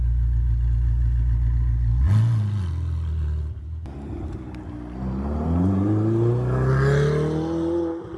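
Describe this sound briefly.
Ferrari 488's twin-turbo V8 accelerating hard, its pitch rising. After a cut, the engine idles steadily with a deep low note and is blipped several times in short revs.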